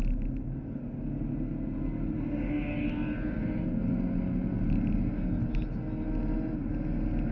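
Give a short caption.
Vauxhall Astra VXR's turbocharged 2.0-litre four-cylinder engine, heard from inside the cabin with heavy road and tyre noise as the car is driven hard on a race track.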